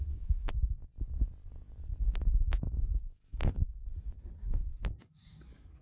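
Low throbbing rumble of buffeting on a phone's microphone, with five sharp clicks spread through it. The rumble drops away about four and a half seconds in, leaving a faint hiss.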